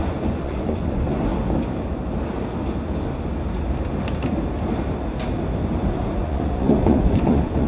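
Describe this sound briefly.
Running noise of a Shonan Monorail suspended (SAFEGE) car, its rubber-tyred bogies rolling inside the overhead box-girder track, heard from the driver's cab: a steady rumble with light clicks and rattles.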